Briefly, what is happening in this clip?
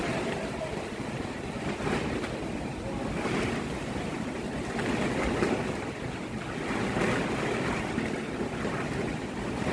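Heavy rainstorm.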